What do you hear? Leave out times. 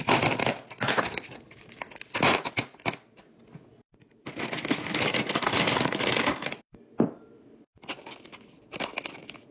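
Frozen ice balls cracking and clattering as they are popped out of a plastic ice-ball mould tray and dropped into a plastic tub: a string of sharp, irregular cracks and knocks.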